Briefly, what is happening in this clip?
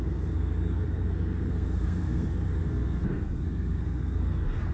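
Shrimp trawler's engine droning steadily.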